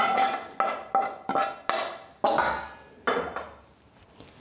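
Metal spoon and frying pan knocking against a stainless steel bowl as roasted coconut is scraped out of the pan. There are about eight sharp, ringing clinks in the first three and a half seconds, then it goes quiet.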